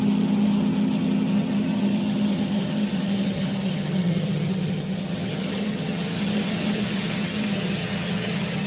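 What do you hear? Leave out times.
Turbocharged John Deere diesel pulling tractor at full throttle under load, engine held at high revs with a high turbo whistle above it, the pitch wavering as the load changes.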